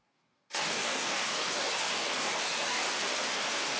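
Machine gun firing one long automatic burst that starts suddenly a little under a second in and lasts about three and a half seconds. The shots blur together into one continuous, overloaded blast.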